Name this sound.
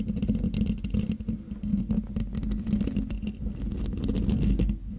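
mic scratching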